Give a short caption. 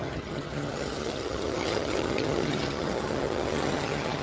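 Wind buffeting the microphone over small ocean waves washing and foaming against shoreline rocks.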